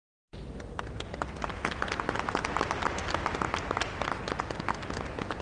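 Concert audience applauding, starting about half a second in and thinning out near the end.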